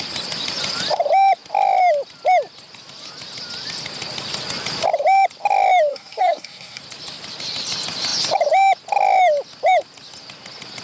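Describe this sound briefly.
Spotted doves cooing in the decoy-trapping duel.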